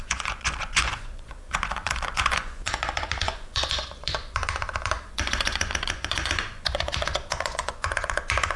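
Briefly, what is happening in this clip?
Steady typing on a custom KBDfans Tofu65 mechanical keyboard with hand-lubed linear switches and a brass plate: a quiet, deep "thocc" keystroke sound rather than a clack or click.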